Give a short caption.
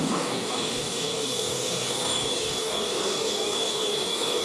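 Urakami vacuum crawler running on a pipe wall: a steady loud rushing hiss from its suction and jet nozzle heads, with a constant high whine above it.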